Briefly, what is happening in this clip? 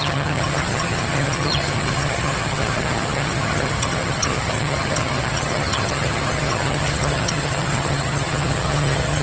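Outdoor rural ambience: a steady high insect drone over a low rumble, with a few short chirps scattered through.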